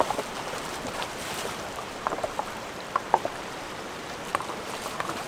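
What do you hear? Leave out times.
Steady rush of a shallow river running over stones, with splashes of feet wading through the water and many short, sharp splashes scattered throughout.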